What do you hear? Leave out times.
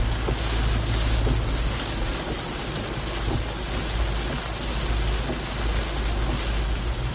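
Rain falling on a car's roof and windscreen, heard from inside the moving car over steady road noise on a wet road.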